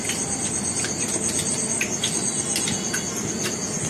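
Eating sounds: scattered sharp crunches and clicks as pizza and flaky egg puffs are bitten and chewed, over a steady high pulsing chirr.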